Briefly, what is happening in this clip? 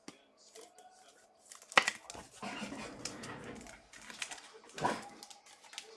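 Trading cards and their plastic and foil wrappers being handled, crinkling and rustling.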